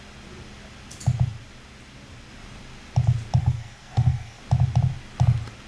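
Computer mouse button clicking: a quick double click just after a second in, then a run of about six clicks a fraction of a second apart, stepping a calendar forward month by month.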